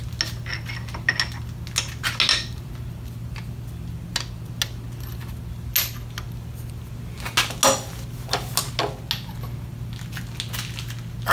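Metal parts clinking and knocking as a hex-stock jig is handled and set into a Kurt milling-machine vise, in scattered sharp clicks, the loudest about six and eight seconds in, over a steady low hum.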